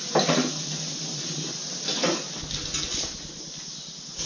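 Hand truck and trash can being handled on a concrete floor: a few separate metallic clanks and knocks.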